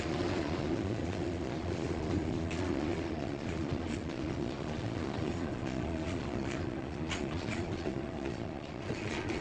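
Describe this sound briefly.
Loaded freight hopper wagons rolling past close by: a continuous heavy rumble of steel wheels on rail, with repeated clacks over the rail joints and a faint ringing tone that comes and goes.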